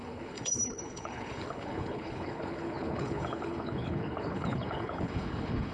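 Wind rushing over the microphone of a camera on a moving bicycle, with the steady noise of the ride underneath. A sharp metallic ping with a brief high ring comes just under half a second in.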